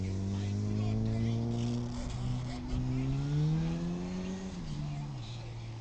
Soundscapes > Urban
Car passing street preacher, reving. Recorded on portable audio recorder (raw audio)